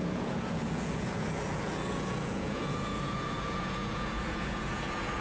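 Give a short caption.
Union Pacific GE GEVO diesel locomotive approaching at the head of an empty coal train, mixed with road traffic: a steady engine-and-tyre rumble.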